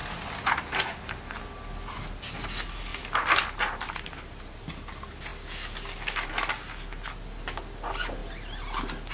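Glossy comic-book pages being turned by hand: a string of short, irregular papery swishes and rustles.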